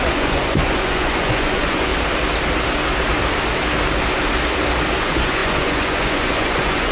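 Outdoor nature ambience: birds chirping, with short high chirps scattered every second or so over a steady background hiss.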